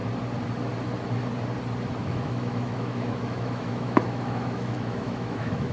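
A steady low mechanical hum, with a single sharp click about four seconds in.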